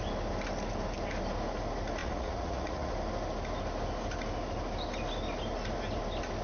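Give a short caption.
Diesel-electric locomotive engine idling at a standstill: a steady, even rumble and hum that does not rise or fall, with scattered light metallic clicks and rattles over it.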